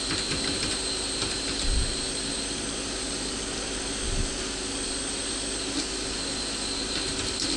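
Computer keyboard keystrokes, sparse and faint, a few short clicks spread over the time, over a steady background hiss with a faint high-pitched whine.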